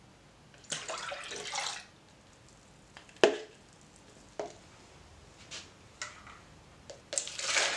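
Plastic tubs being handled, with a sharp plastic knock about three and a half seconds in. Near the end, a runny liquid is poured from one plastic tub into a plastic yogurt tub, giving a splashing pour about a second long.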